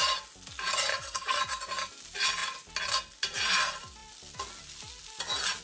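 A metal spatula scraping and turning fried rice in a cast-iron skillet, in repeated strokes about one or two a second, with the rice sizzling over medium heat. The strokes thin out in the last couple of seconds.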